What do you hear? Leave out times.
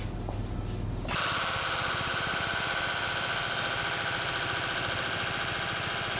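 Powered pump of a body-straightening puller running, a loud, steady, rapid mechanical rattle as the rear of a car body is pulled.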